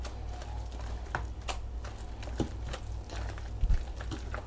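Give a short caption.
Gloved hands kneading wet shrimp paste with egg and starch in a stainless steel bowl, making irregular squelches and light clicks.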